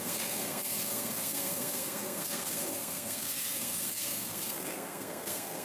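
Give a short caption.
Noodles cooking in a large steel wok of simmering broth, the liquid bubbling and splashing in swells as the noodles are tossed with long chopsticks, over a steady hum.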